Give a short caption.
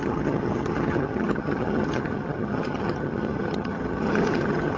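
Kawasaki KLR650's single-cylinder four-stroke engine running steadily under way, with wind and tyre noise from a dirt road.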